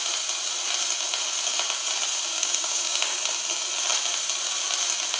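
Concert hall audience noise: a steady, even hiss of crowd sound and clapping from a waiting audience.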